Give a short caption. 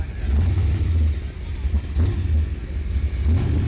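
Vehicle engines running close by, a steady low rumble, with people talking over it.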